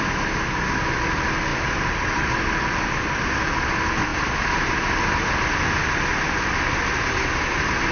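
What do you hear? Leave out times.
Intercity bus's rear diesel engine idling with an uneven, limping beat ('pincang'), which the crew put down to dirty diesel fuel clogging the fuel line.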